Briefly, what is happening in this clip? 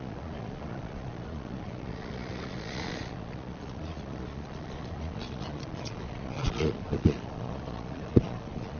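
A dog panting quietly while grooming scissors make a few faint clicking snips, over a steady low background noise.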